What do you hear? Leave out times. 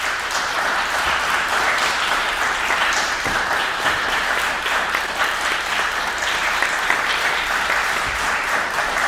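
Audience applauding.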